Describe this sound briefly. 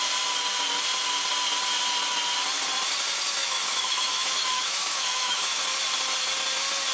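Dnipro-M DSE-24DS electric chainsaw on a homemade sawmill, ripping a walnut log lengthwise into boards. The motor and chain run with a steady whine that dips briefly in pitch now and then as the cut loads it.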